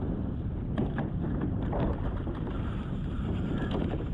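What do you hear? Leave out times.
Wind buffeting the microphone over choppy water lapping at a kayak hull.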